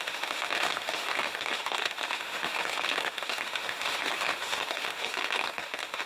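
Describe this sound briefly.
Steady rain pattering: a dense, even stream of small drop ticks.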